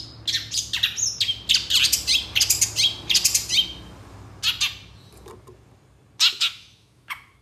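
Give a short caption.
Long-tailed shrike singing hard: rapid runs of harsh, rasping chatter notes.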